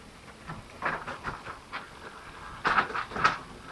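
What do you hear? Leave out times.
Model railway train running along the track, its wheels clicking irregularly over the rail joints.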